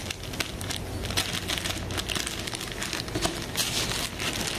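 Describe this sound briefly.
Plastic courier mailer bag being opened by hand, its plastic crinkling and crackling irregularly throughout.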